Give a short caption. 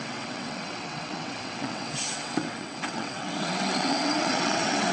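Lodal side-loader garbage truck's diesel engine running steadily.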